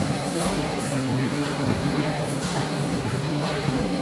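Indistinct background voices and general hubbub in a large indoor hall, with no clear single sound standing out.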